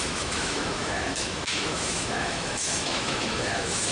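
Scissors snipping through curly hair: a few short, sharp snips, the clearest about one and a half seconds in and a fainter one near three seconds.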